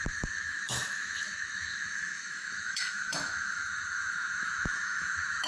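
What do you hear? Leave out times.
Cutlery and serving spoons clinking against plates and dishes as food is served out at the table: about ten short, sharp clinks and knocks scattered through, over a steady high-pitched drone.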